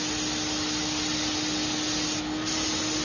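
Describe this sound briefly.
Graco FinishPro HVLP 9.5 turbine paint sprayer running steadily: the hiss of air and atomised paint from the spray gun over a steady turbine whine.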